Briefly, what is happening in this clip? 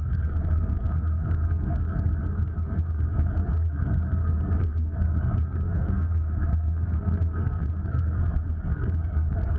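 Steady ride noise from a camera rolling along a street: a strong low rumble of wind and rolling wheels with an even, unchanging droning hum over it.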